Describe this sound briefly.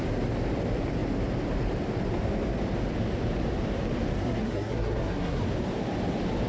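Loud, steady rushing of a rocky gorge stream pouring over small cascades and a waterfall, an even wash of water noise with no breaks.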